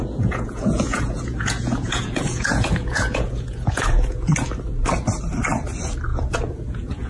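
English bulldog chewing a mouthful of dry cereal, with irregular crisp crunches.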